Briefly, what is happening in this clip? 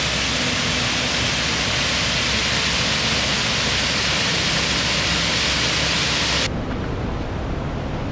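Steady rushing of a fast-flowing river running high.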